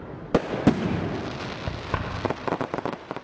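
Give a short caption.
Aerial firework shells bursting overhead.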